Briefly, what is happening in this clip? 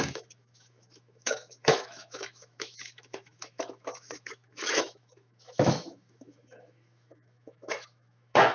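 Hockey card box being cut open and unpacked by hand: cardboard scraping, tearing and crinkling, broken by a series of sharp knocks and clacks as the box, its case and lid are handled and set down. A low steady hum runs underneath.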